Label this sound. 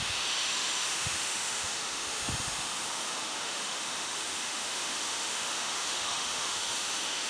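steam locomotive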